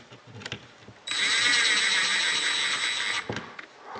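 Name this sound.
cordless drill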